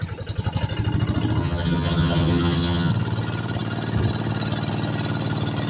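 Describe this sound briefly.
Quick G1000 two-wheel hand tractor's single-cylinder diesel engine chugging as it drags a leveller through a flooded rice paddy.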